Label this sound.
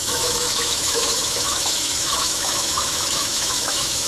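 water tap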